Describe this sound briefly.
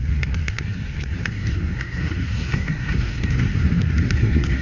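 A snowboard sliding down through soft snow, a steady hiss, with wind rumbling on the microphone and scattered small ticks and clicks.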